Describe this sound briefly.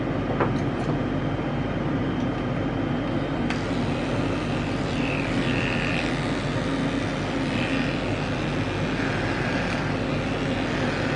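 Electric dog-grooming clippers running steadily while shaving a dog's coat short.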